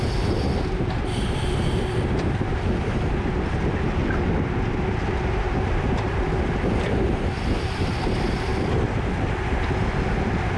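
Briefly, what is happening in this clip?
Wind buffeting the microphone of a bike-mounted camera as a road bicycle rides in a bunched race pack.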